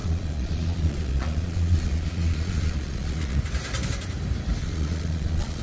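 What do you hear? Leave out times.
Freight cars of a manifest train, tank cars and covered hoppers, rolling past close by: a steady low rumble of steel wheels on rail with occasional clicks and clanks.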